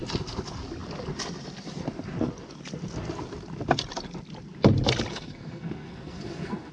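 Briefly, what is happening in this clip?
Paddle dipping and splashing in the water beside a small boat, with several sharp knocks or splashes.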